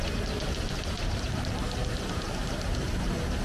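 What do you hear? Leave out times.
Busy city-street traffic: cars driving past in a continuous wash of engine and tyre noise.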